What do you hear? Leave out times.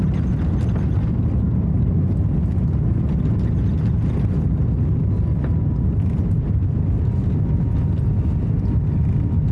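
Cabin noise of an Airbus A350-900 over the wing on its landing roll.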